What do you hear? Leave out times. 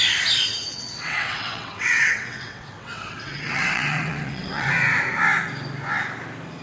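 Crows cawing again and again in short harsh calls, over a low steady hum.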